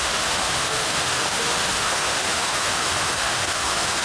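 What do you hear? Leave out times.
Water splashing over a small rock-garden waterfall into a pond.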